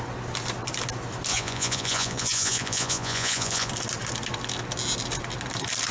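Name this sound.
plastic wrapper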